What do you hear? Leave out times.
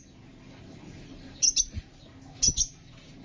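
Crimson sunbird calling.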